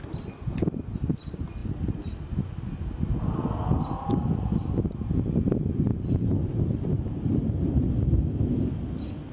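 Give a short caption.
Thunder rumbling low from a thunderstorm, swelling and fading in long rolls.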